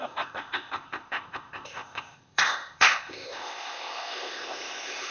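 Hands clapping quickly, about seven claps a second, fading out, then two loud sharp claps. After that comes a steady hiss.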